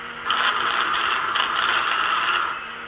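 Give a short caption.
Electric arc welder laying a bead on steel angle, a steady crackling sizzle in five stretches broken by short pauses as the arc is struck and broken; a faint low hum from the welder fills the gaps.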